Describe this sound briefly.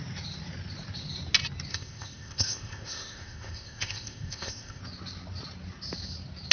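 Knife blade cutting through soft peanut barfi and scraping and clicking against a steel plate: scattered light metallic clicks and scrapes over a faint steady hum.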